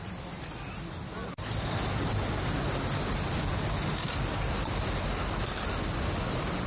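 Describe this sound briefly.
A steady, high-pitched insect trill in the background, with several sharp clicks scattered through it.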